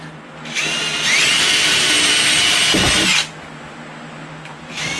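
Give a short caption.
Cordless drill with a 3/16 inch bit boring rivet holes.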